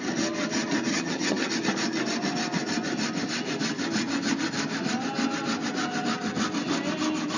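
Fast, even scraping strokes of wood, about five a second, like rubbing or rasping on wood, stopping just before the end.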